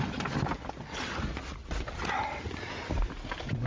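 A sigh, then scattered knocks, bumps and rustling as someone shifts about in a cramped crawl space of wood framing and drywall, pressing against the wall and door.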